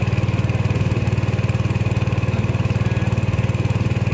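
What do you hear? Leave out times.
A small boat's motor running steadily at an even speed, a constant low drone with no change in revs.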